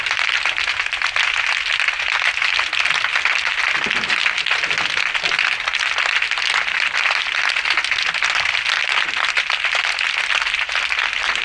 Valparaíso, Valparaíso Region, Chile - Muelle Barón, Valparaíso